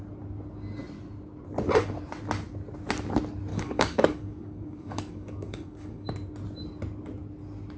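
Sharp clicks from a gold metal bag clasp being pressed and worked with the fingers: a cluster of loud clicks about one and a half to four seconds in, then lighter ticks.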